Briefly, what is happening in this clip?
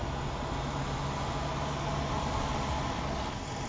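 Car engine and tyre noise heard from inside the car as it rolls slowly toward the ferry's loading ramp.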